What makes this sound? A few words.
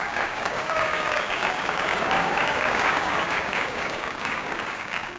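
applause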